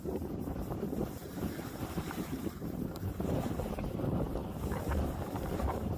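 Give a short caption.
Wind rumbling on the microphone of a skier moving downhill, rising and falling all through, with the scrape of skis over packed snow.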